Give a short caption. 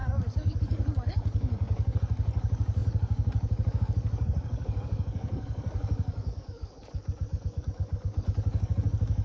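Royal Enfield motorcycle engine running at low speed under load, pulling the bike over a rocky track with a steady, even beat.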